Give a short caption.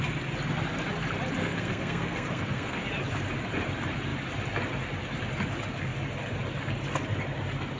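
Steady low drone of motorboat engines over open-air wind and water noise.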